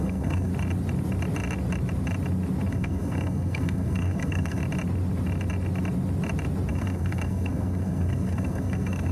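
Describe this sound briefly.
Motorboat running at cruising speed: a steady engine drone with water rushing along the hull.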